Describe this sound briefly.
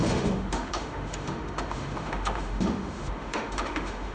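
Small steel parts of a diesel injection pump clicking and clinking irregularly as they are handled and fitted onto the pump body, over a low steady hum.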